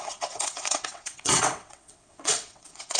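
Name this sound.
plastic bag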